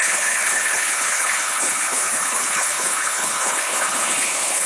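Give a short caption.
Steam locomotive passing close while hauling its train, with a steady hiss of steam.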